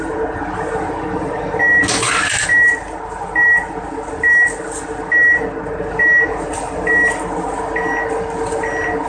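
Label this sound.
ATM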